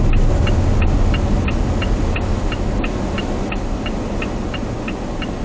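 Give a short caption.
Low road and engine rumble inside a moving Mazda CX-5's cabin.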